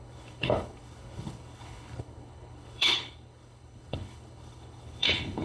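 Sharp metal clinks and knocks from a cast-iron front wheel weight and its bolts against the steel wheel rim. There are three loud clinks about two seconds apart, the middle one the loudest, with fainter taps between.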